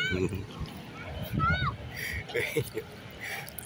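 Two short, high-pitched animal calls, each rising then falling in pitch: one right at the start and one about one and a half seconds in.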